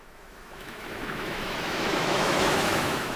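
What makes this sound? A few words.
ocean waves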